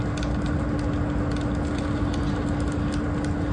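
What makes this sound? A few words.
electrical hum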